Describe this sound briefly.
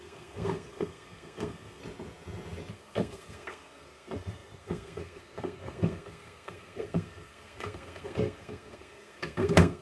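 Irregular knocks, clunks and scrapes of a flat-pack clothes cabinet's panels and shelf being handled and fitted during assembly.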